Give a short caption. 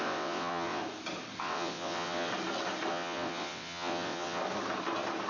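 A steel ladle scraping and clanking against a kadhai wok as chicken curry is stirred and fried over a gas flame, with sizzling throughout. A steady low hum runs underneath.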